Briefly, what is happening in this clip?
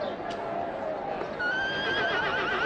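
A horse whinnying.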